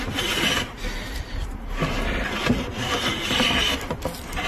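No. 4 metal bench plane with a freshly sharpened iron taking fine shavings off the edge of a wooden board, a hiss that comes and goes with each stroke. These are test cuts to check the blade's lateral setting.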